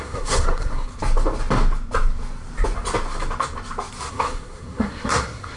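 Scattered light taps and rustles of hands handling trading cards and foil pack wrappers, with a few sharper clicks spread across the stretch.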